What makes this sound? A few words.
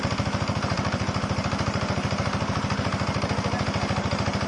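diesel engine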